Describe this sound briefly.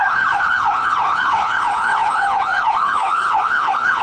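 Emergency vehicle sirens.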